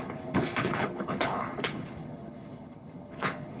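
A large folded paper poster being unfolded by hand, with a string of short rustles and crinkles in the first two seconds and one sharp snap of the paper near the end.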